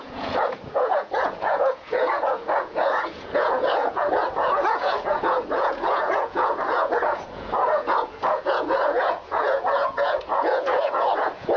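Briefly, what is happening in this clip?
Caucasian Shepherd Dogs barking rapidly and without pause, the barks of more than one dog overlapping.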